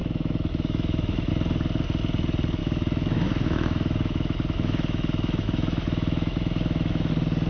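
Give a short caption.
Dirt bike engines running at low revs, with brief revs and a few sharp knocks and clatter.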